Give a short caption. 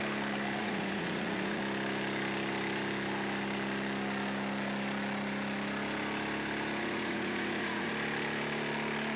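Engines of two riding lawn mowers running hard together, chained back to back and pulling against each other in a tug-of-war. The engine notes hold steady.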